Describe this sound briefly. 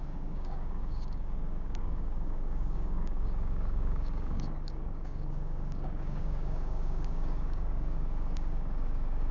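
Bus running, heard from inside the passenger saloon as a steady low engine-and-road drone, with scattered light rattles and clicks.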